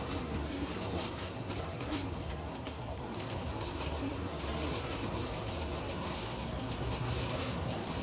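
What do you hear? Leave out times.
Cabin noise of a Hong Kong double-decker bus on the move: a steady low engine and road rumble with a whine that glides up and down in pitch as the bus changes speed, plus occasional rattles.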